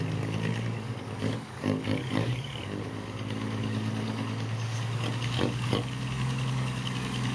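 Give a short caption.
Six-wheel dump truck's diesel engine running steadily.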